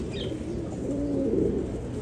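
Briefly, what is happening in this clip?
Pouter pigeons of the Buchón laudino sevillano type cooing continuously, several coos overlapping one another.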